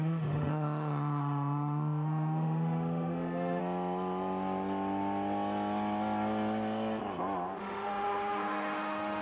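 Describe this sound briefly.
Lada 2105 rally car's four-cylinder engine driven at full throttle, its note climbing and dropping repeatedly with gear changes and lifts for the corners.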